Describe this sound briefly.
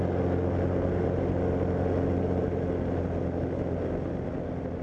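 Bearhawk light aircraft's piston engine and propeller at full takeoff power.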